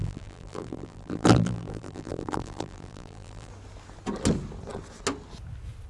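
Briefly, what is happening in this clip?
Tarpaulin cover being unhooked from a tank's side: a handful of sharp clinks and knocks of its fastenings against the rusty metal track links.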